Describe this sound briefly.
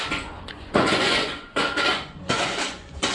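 Hard objects clinking and clattering in a run of separate knocks, some leaving a short metallic ring.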